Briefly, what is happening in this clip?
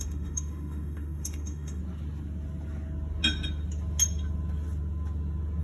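Scattered small metal clinks and taps as a bolt and tool are fitted through a metal propeller blade into the saildrive propeller hub.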